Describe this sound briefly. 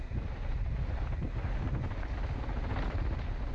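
Wind buffeting the microphone of a camera moving fast down a dirt mountain-bike trail, mixed with the low rumble of a mountain bike's tyres on packed dirt. The noise is loud and steady and drops out briefly a few times.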